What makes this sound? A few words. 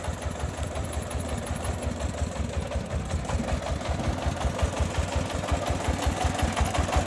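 diesel engine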